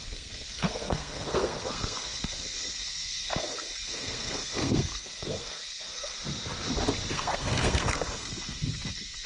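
Kayak paddling: a paddle dipping into the water and knocking against a plastic sit-on-top kayak, making scattered splashes and knocks over a steady high background hiss. The loudest knock comes about halfway through, and a busier run of splashes and knocks comes near the end.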